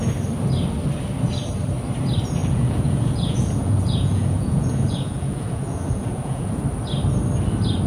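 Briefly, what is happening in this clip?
Outdoor ambience.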